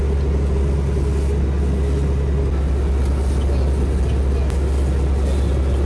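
Land Rover driving along a paved road, heard from inside the cabin: a loud, steady low drone of engine and road noise.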